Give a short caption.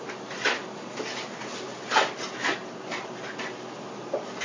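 A spoon scraping and tapping against the inside of a plastic cup as sauce is scraped out: a string of short, irregular scrapes and clicks.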